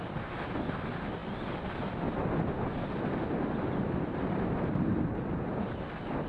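Steady wind rush and buffeting on the action camera's microphone from riding a bicycle at about 32 km/h, with road and tyre rumble underneath. The rush swells and eases a little without stopping.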